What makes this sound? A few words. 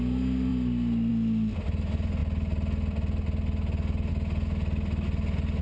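UTV engine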